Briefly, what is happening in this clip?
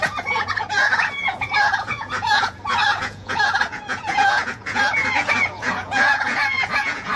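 A flock of domestic chickens clucking without pause, with roosters crowing among the many overlapping calls.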